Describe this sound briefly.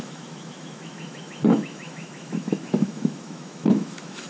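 Thru-hull outlet fitting for a bilge pump being pushed and worked into a drilled hole in a plastic boat hull: a few sharp knocks and taps.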